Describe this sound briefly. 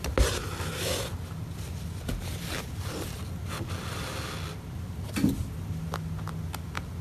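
Hand embroidery: a needle and floss worked through fabric stretched taut in an embroidery hoop.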